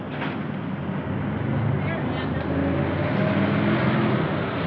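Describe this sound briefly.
A motor vehicle's engine running amid road noise.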